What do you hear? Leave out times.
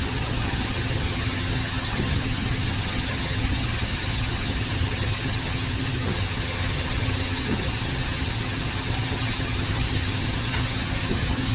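Steady machine hum from a powered-up CNC tube bender: a low drone with two steady tones that shift slightly in pitch now and then.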